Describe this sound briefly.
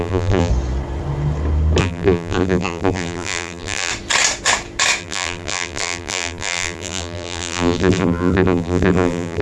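Water poured into a ceramic bowl onto tomato paste.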